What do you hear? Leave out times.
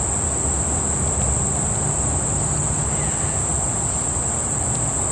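Insects give a steady, unbroken high-pitched buzz.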